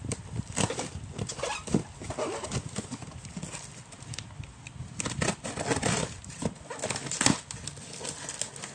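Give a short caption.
Cardboard shipping boxes being handled and cut open with scissors: irregular knocks, scrapes and rustles of cardboard and packaging.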